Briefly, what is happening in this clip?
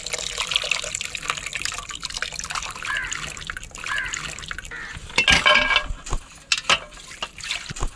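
Water poured from steel vessels splashing and trickling over boiled vermicelli noodles in a steel pan, in two long pours.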